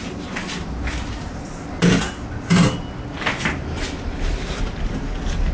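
Two sharp knocks less than a second apart, about one and a half seconds in, then soft rustling and light taps as fresh okra pods are moved about on a paper towel in a glass baking dish.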